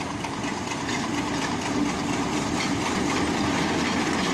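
TU2 narrow-gauge diesel locomotive running under power as it hauls its train past, the engine note growing louder toward the end.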